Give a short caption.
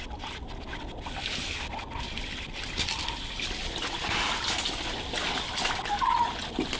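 Shallow rocky stream trickling, with scattered clicks and knocks.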